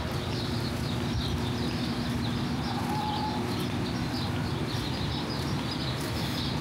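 Many small birds chirping and twittering without a break, over a low background rumble and a faint steady hum.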